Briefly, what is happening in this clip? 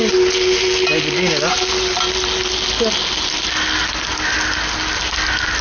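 Half chicken sizzling in hot oil in a cast-iron skillet over a wood fire, with short clicks from metal tongs against the pan as the chicken is moved.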